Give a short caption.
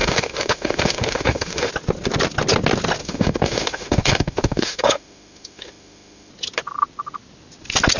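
Hands handling wires, plastic fittings and hose inside the open front of a floor-standing air conditioner: irregular small clicks, taps and rustles.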